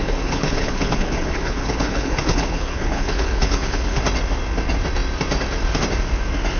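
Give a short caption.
Freight train cars, including a string of CP Rail camp cars, rolling past at steady speed: a continuous low rumble of steel wheels on rail with a constant patter of clicks.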